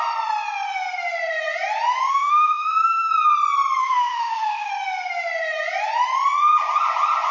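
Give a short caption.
Fire truck siren wailing.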